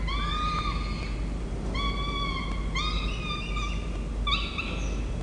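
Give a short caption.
Peregrine falcon chicks giving faint, drawn-out whining begging calls, about five in a row, while being fed.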